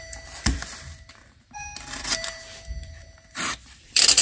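A box cutter scraping and slicing through the packing tape on a small cardboard box, with a single thump of the box on the table less than a second in. Near the end comes a loud, brief rasp as the taped flaps are torn open.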